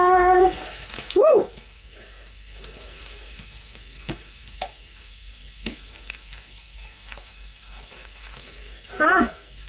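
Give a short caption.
Wet hand-dyed yarn being turned with tongs in a steel dye pot: faint sloshing and stirring, with small clicks of the tongs against the pot.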